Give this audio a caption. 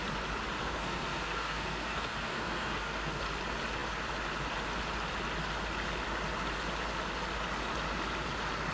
Soundscapes > Nature
Running Stream
A stream running off of The River Tone in Taunton, Somerset, UK. Recorded on 17th July 2024 using a Google Pixel 6a phone. I want to share them with you here.
stream, flowing, river, running, brook, creek, water